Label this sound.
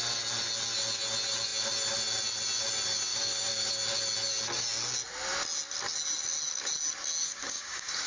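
angle grinder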